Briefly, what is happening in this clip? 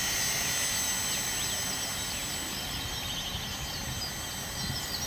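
Wind buffeting the microphone in a low, steady rumble, with a faint steady high whine from a radio-controlled model helicopter flying overhead.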